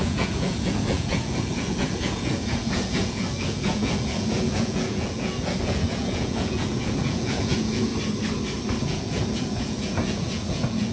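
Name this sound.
steam locomotive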